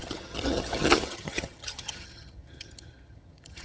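Packaging rustling and crinkling as vacuum-sealed frozen meat packs are lifted out of a foam-lined shipping box, with scattered light clicks. It settles down over the last second or so.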